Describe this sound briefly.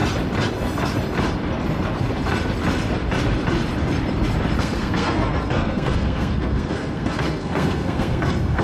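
Freight train of tank cars and open gondola wagons rolling past, a continuous rumble with the wheels clicking over and over across the rail joints.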